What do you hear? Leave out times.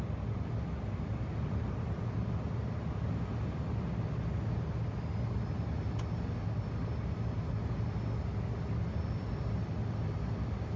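Scania V8 diesel truck engine running steadily on the road, a constant low drone with tyre and road noise.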